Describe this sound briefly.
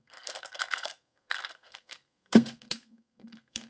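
Butler Creek loader pressing .22 LR rounds one by one into a Ruger 10/22 magazine.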